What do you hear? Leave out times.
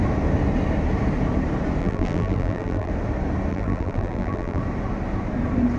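An Alco WDM-3A diesel locomotive passes close by with its engine running.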